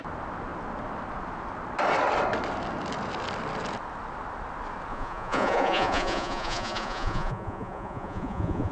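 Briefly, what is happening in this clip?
BMX bike hits and scrapes.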